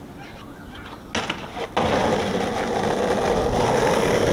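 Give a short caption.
Skateboard trick off a ledge.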